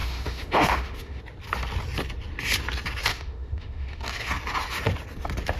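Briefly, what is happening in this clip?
Magazine pages being handled and turned: faint paper rustles with small taps and clicks.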